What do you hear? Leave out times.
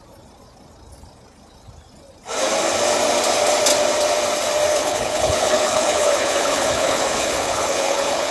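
Flatbed recovery truck's hydraulics whining steadily with a hiss as the tilt-and-slide bed carrying a car is worked.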